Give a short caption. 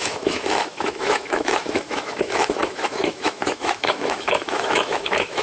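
Close-miked biting and chewing of a crispy cheese corn dog. The fried, sugar-coated batter crunches and crackles steadily, with several louder crunching bites along the way.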